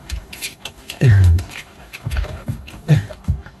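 Dog panting and whimpering, with a couple of short whines that fall in pitch, one about a second in and one near the end.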